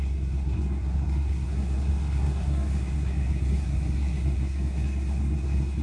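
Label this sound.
car engine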